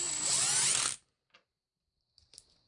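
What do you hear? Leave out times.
Cordless driver running bolts into the Polaris Scrambler transmission case in two bursts.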